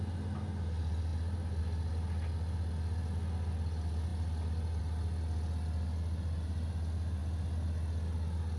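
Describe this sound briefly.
Diesel engine of a CAT 320GC excavator running steadily with a low, even drone, with a few brief knocks scattered through.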